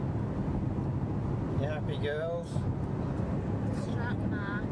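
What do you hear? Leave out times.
Steady road and engine noise inside a moving car's cabin, loud on the microphone.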